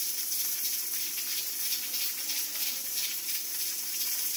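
Pressure cooker hissing steadily as steam escapes past its weight valve, a high, even hiss with a faint sputter: the cooker is up to pressure.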